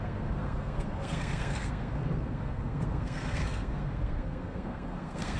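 Wind buffeting an open-air camera microphone: a steady low rumble with short surges of hiss about every two seconds.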